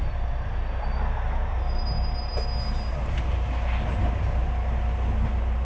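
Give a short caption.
A London double-decker bus on the move, heard from on board: a steady low engine and road drone with a faint steady whine and scattered rattles and clicks from the bodywork.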